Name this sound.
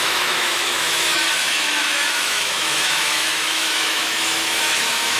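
power tool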